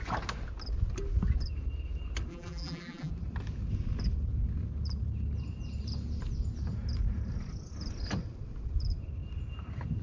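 Swamp ambience: birds chirping in short repeated notes and insects, over a steady low hum, with a few sharp knocks on the boat.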